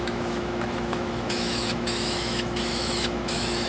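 Aerosol spray-paint can spraying paint onto a primed steel motorcycle gas tank in short passes: about four bursts of hiss with brief breaks between them, starting about one and a half seconds in. A few faint ticks come before it, and a steady low hum runs underneath.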